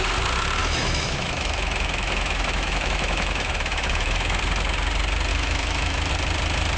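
Ursus C-385 tractor's four-cylinder diesel engine idling steadily, just after being started.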